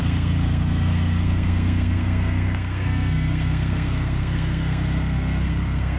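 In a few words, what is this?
auto-rickshaw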